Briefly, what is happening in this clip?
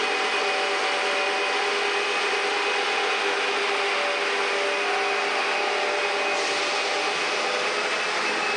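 ERW pipe-making mill running: electric drive motors, gearboxes and roll-forming stands giving a loud, steady machine hum and whine with several held tones.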